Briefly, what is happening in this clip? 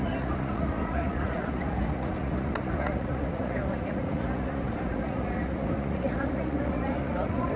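Steady cabin noise of an Airbus A321 airliner descending on approach: a constant rumble of engines and airflow, with voices in the cabin.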